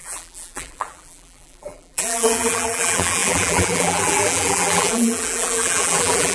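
Hand-held stick blender handled with a couple of light knocks, then switched on about one and a half seconds in and running steadily as it purées a pot of cooked fruit, onion and vinegar into sauce, its pitch dipping and lifting briefly as it works through the mixture.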